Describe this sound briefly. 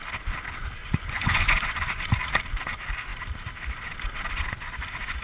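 Mountain bike ridden fast over dirt singletrack: a steady rush of tyre and wind noise, with frequent clicks and rattles from the bike over bumps and a few louder knocks.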